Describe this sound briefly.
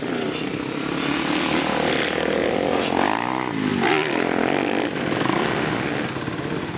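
Motocross dirt bike engine running on a dirt track, revving up and down repeatedly as the throttle opens and closes through the ride.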